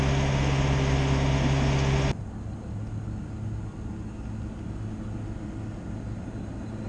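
Large delivery truck running at idle: a loud, steady low engine hum that cuts off suddenly about two seconds in, leaving a much quieter low rumble.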